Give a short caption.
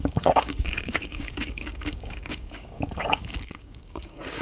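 Close-miked mouth chewing and crunching fresh cabbage kimchi with rice soaked in ice water: a dense run of wet crunches.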